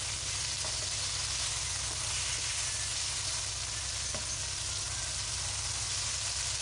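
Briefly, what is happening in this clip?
Chicken and mixed vegetables sizzling in a hot wok as they are stir-fried with a spatula: a steady frying hiss with a few light taps and scrapes of the spatula against the pan.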